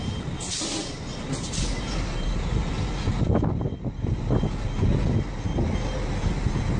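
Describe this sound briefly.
A semi-truck's diesel engine runs at low revs as the rig manoeuvres slowly.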